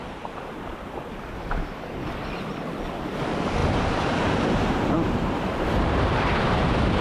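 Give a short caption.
Ocean surf breaking and washing up the sand in the shallows, with wind buffeting the microphone.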